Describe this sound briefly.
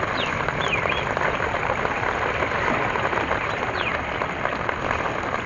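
Muddy runoff water rushing and splashing steadily into a fine mesh fishing net set across a shallow channel. Many short, faint, high chirps come and go above the water.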